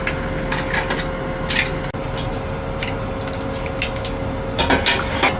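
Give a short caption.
Cooked mussels clattering as they are tipped from a stainless-steel stockpot onto a metal platter: shells knocking against each other and the dish in scattered clicks.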